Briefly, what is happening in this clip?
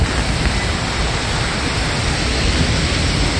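Steady rushing outdoor noise with an uneven low rumble: wind on the phone's microphone mixed with road traffic at the terminal curb.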